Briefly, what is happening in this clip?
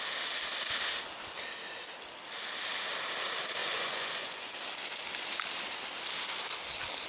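Breaths blown into a smouldering tinder bundle of dead leaves and ferns to coax a tinder-fungus ember into flame.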